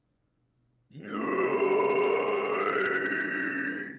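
A young man's low extreme-metal scream: a distorted, rattling low growl from the throat, held steadily for about three seconds and starting about a second in. The coach judges it a clean, low-effort low scream.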